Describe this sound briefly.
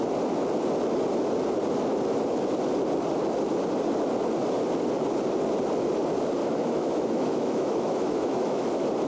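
Swollen whitewater river rushing around a boulder in rapids: a loud, steady, unbroken rush of water.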